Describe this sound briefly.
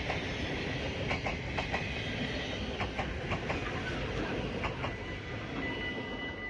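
A level crossing warning bell rings rapidly.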